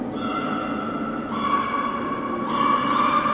Dox, inside the installation
Recording from the exhibition Blood, Sweet, Tears by Douglas Gordon in DOX Center. Soundtrack of Bernard Hermann for the Hitchcock cult film Vertigo, mixed with regular call of crows in the TV monitors.
26 July 2009